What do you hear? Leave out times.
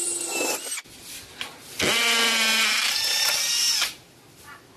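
Maxsell 20 V brushless cordless hammer drill running in about four short runs with brief silent gaps between them, drilling into a wooden board and a hollow concrete block. Its motor whine holds steady during each run and falls in pitch as some runs wind down.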